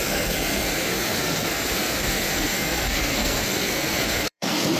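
Steady rushing of creek water running past the rocks, breaking off for an instant near the end.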